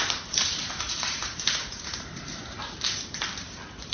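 Baking-paper (parchment) piping cone being folded shut at the top by hand: faint, irregular crinkling and rustling of the paper.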